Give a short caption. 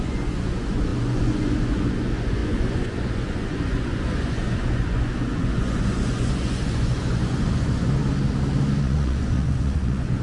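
City street traffic: several vehicle engines running close by, their pitch and loudness changing as vehicles pass and pull away, over a steady hiss.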